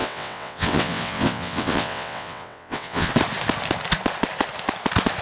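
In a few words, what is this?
fireworks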